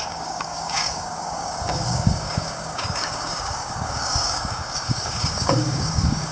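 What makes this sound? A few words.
wind noise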